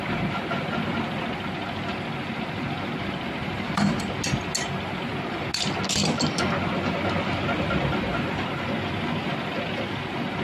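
Steel scissors clicking and scraping against the thin enamelled copper winding leads of a fan motor stator: a handful of sharp clicks around the middle, over steady background noise.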